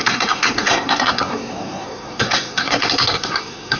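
Typing on a computer keyboard: faint, quick keystrokes in two runs with a short pause between them.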